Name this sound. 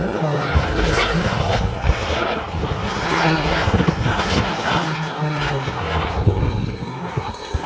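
model jet turbine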